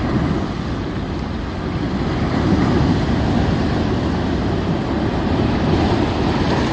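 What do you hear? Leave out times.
Ocean surf washing onto a beach.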